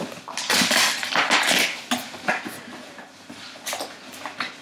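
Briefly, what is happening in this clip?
Cardboard box and foam packing rustling and scraping in irregular bursts as an espresso machine is worked loose from its tight-fitting box.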